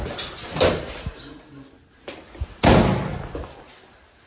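Oven door slamming shut: a bang at the start, another just under a second later, and the loudest bang about three seconds in, ringing out briefly.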